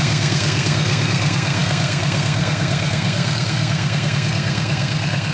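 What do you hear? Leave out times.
Yamaha VMAX's V4 engine idling steadily.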